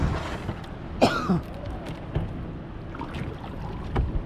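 A person coughs once, sharply, about a second in, over steady low background noise.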